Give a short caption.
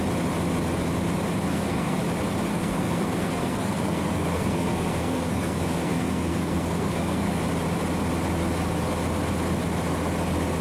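Cessna 150's four-cylinder Continental O-200 engine and propeller droning steadily, heard from inside the cockpit in flight.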